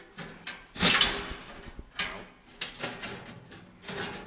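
Steel spacer bar scraping and knocking against the steel storage bin's frame as it is set in place. The loudest scrape comes about a second in, followed by several lighter knocks.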